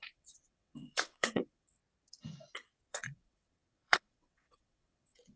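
Paintbrush working paint on a canvas and palette: scattered light clicks and taps, with a short dry scrubbing sound about two and a half seconds in and a sharper tap about four seconds in.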